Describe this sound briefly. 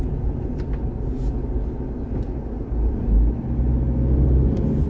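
Road and engine noise of a car driving at highway speed, heard from inside the cabin: a steady low rumble.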